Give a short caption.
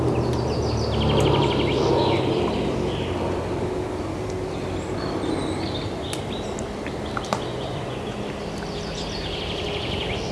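Wild boar grunting low and rooting as they forage.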